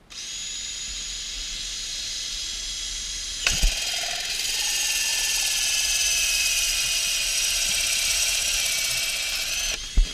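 Power drill cutting a hole through the house wall: a steady high whine that starts just after the beginning, sags a little in pitch as it cuts, with a sharp knock about three and a half seconds in. The drill stops about a second and a half before the end, followed by a couple of clicks.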